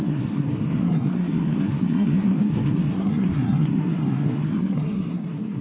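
Low, steady rumbling roar of a Zenit-3SL rocket blowing up on its sea-going launch platform seconds after main engine start, the sign of a failed launch. It fades out near the end.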